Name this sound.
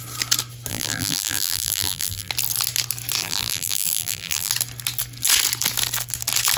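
card pack wrapper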